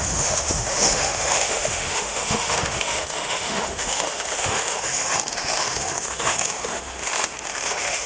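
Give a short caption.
Plastic sled being dragged over packed snow and ice, a steady scraping hiss, with footsteps crunching on the snowy road.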